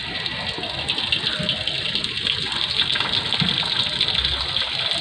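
Starchy water from boiled rice pouring steadily out of a cooking pot, past its held-down lid, into a metal basin: an even splashing stream as the rice is drained.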